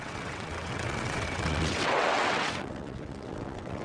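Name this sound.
wind noise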